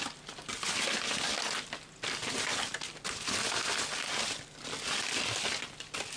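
Plastic packaging crinkling and rustling in repeated irregular bursts: a plastic mailer bag being shaken out and the antistatic component bags inside it sliding out and being handled.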